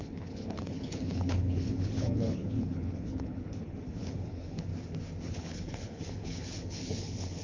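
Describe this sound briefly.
Cabin of the Téléo tricable (3S) cable car running along its ropes: a steady low rumble and hum.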